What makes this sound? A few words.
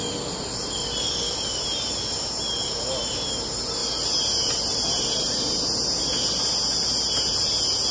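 crickets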